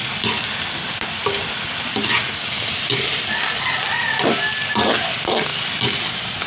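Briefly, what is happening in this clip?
Buttered shrimp frying in a black wok with a steady sizzle, stirred with a spatula that scrapes and clicks against the pan again and again.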